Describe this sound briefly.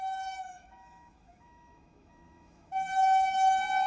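Horn of an Indian Railways twin WAG7 electric locomotive sounding three blasts.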